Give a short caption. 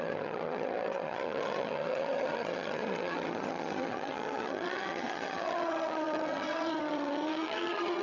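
Motorcycle-engined carcross buggies racing, their engines revving high, the pitch climbing and dropping again and again through the gears and the corners.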